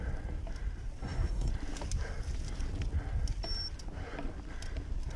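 Mountain bike ridden along a dirt trail, heard on a helmet or bike-mounted action camera. There is a steady low rumble and rattle of the bike over the ground and hard rhythmic breathing about twice a second. A short high squeak comes just before three and a half seconds in.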